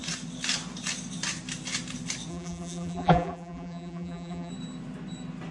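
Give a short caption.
Seasoning dispensed from a handheld spice container over a bowl of raw chicken wings.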